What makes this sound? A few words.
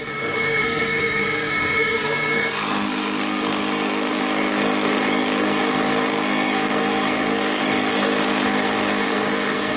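milling machine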